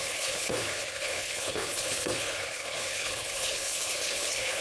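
Chopped red peppers and vegetables sizzling in an enamel stockpot as a silicone spatula stirs and scrapes them, with a few sharp knocks of the spatula against the pot in the first half.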